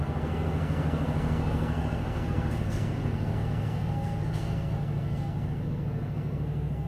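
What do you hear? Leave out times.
Steady low hum.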